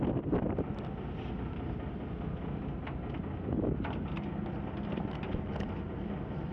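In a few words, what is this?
boat engine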